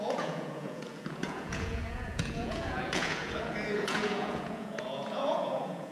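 Badminton rackets hitting a shuttlecock during rallies: a series of sharp smacks echoing in a large gym hall, over background voices.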